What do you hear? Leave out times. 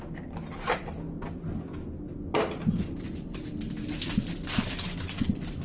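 A cardboard hanger box of basketball trading cards being handled and opened, with its stack of cards pulled out and handled: a series of sharp clicks and taps.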